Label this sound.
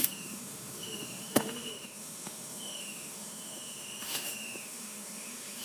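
vegetable cutting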